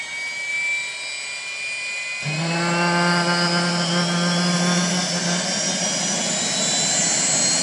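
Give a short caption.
Bell 206 JetRanger's turbine engine starting up.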